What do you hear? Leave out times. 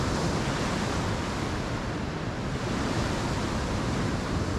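Ocean surf breaking and washing up the beach, a steady rush that swells several times as waves come in, with wind buffeting the microphone.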